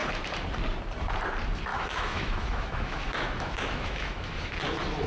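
Table tennis rally: the ball clicking sharply off the table and the rubber-faced bats, several quick ticks a second at an uneven pace, ringing briefly in a large hall.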